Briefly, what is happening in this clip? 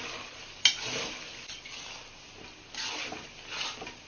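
Spatula stirring onions, tomatoes and spices in hot oil in a kadhai, with scraping and sizzling.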